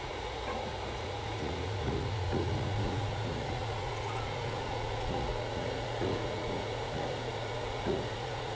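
Handheld hair dryer running steadily: a constant rush of air over a low motor hum.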